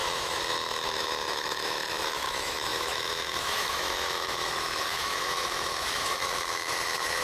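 Corded electric fillet knife running with a steady whine, its blades slicing a blue catfish fillet from behind the head toward the tail. The motor stops near the end.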